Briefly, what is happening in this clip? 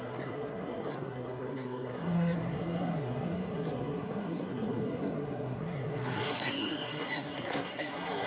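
Truck's diesel engine running under load, heard from inside the cab.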